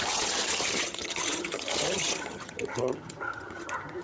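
Close rustling and crinkling of plastic-wrapped jerseys and shirt fabric, loudest in the first two and a half seconds, then fading.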